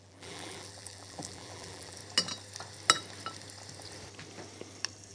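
Hot vegetable oil frying with a faint, steady sizzle. A few light clicks of metal tongs come on top of it.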